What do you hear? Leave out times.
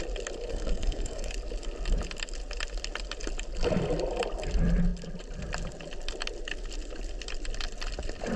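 Underwater ambience picked up by a submerged camera.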